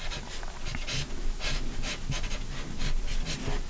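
Yellow Chartpak marker rubbed over plain printer paper in quick, repeated short strokes, filling in a colored area.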